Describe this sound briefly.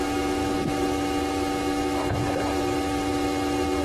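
Steady electrical hum made of several steady tones.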